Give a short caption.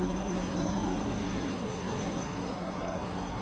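Stopped GO Transit bilevel commuter train idling at the platform: a steady low hum with a faint high whine.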